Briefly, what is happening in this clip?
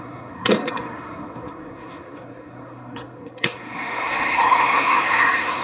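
A few sharp metallic clicks and knocks as the mill's drill chuck is handled.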